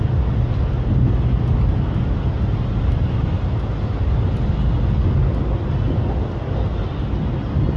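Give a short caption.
Steady low rumble of a diesel railcar's engine running in the distance, with no horn or wheel clatter standing out.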